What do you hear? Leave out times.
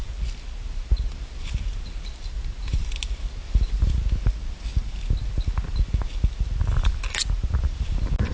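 Footsteps crunching irregularly over leaf litter and debris, with a steady low rumble on the microphone.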